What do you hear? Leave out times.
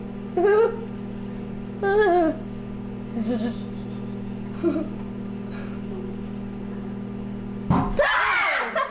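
LG microwave oven running with a steady electrical hum while an egg heats inside.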